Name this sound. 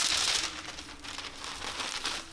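plastic bag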